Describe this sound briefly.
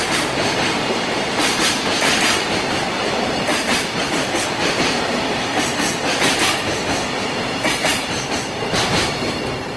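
Long freight train of container flat wagons passing at speed, its wheels clacking over rail joints in regular groups above a steady rumble.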